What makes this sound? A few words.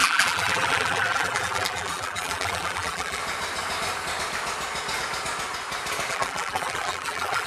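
motorcycle engine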